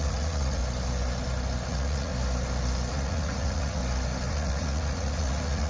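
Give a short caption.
Case 830 tractor running a Gehl silo blower, with the International 1066 driving a chopper box that feeds chopped corn into it: a loud, steady machinery drone.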